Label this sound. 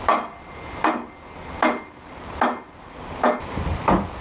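hammer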